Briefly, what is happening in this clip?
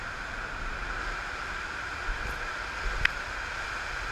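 Water rushing around a raft sliding down the AquaDuck water coaster's tube: a steady hiss that grows louder as the ride speeds up.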